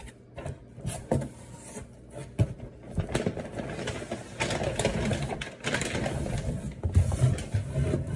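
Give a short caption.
A cardboard shipping box being handled and opened: flaps scraping and packaging rustling, with many short knocks and clicks throughout.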